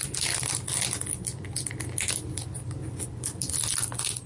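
Pokemon booster pack's foil wrapper crinkling and tearing in irregular crackly bursts as the pack is opened, loudest near the start and again about four seconds in.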